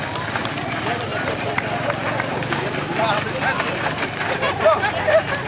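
Footfalls of a group of people running drills on a dirt ground, amid indistinct voices and chatter.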